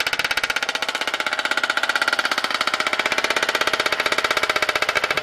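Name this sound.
motorcycle exhaust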